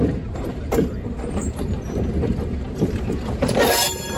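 A train rolling slowly past at close range, with passenger cars and a diesel switcher locomotive: a low uneven rumble with scattered clicks and creaks from the wheels and running gear. A brief louder hiss comes near the end.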